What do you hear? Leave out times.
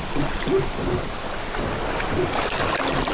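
Water rushing and splashing along the hull of a Privilege 585 sailing catamaran under way.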